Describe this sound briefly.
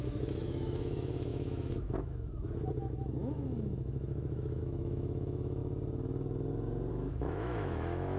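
Motorcycle engine heard from the rider's seat.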